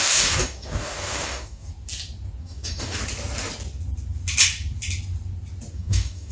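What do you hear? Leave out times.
A tall cardboard speaker box being handled and opened.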